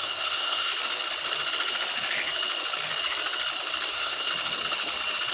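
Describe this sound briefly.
Electric hand mixer running steadily at one speed, its whisk beater churning cake batter in a plastic bowl, with a steady high motor whine.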